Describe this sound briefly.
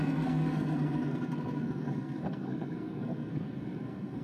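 Small block modified dirt track race cars' V8 engines at racing speed going through a turn, loud throughout.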